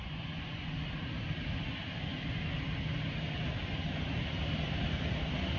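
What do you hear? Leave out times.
Airbus A320's twin jet engines running as the airliner rolls along the runway: a deep rumble with a hiss on top.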